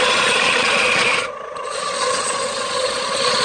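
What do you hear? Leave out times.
Wood lathe spinning a redwood vase blank while a hand-held gouge cuts into it: a steady scraping, shaving noise over the lathe's steady hum, stopping and starting many times with short breaks.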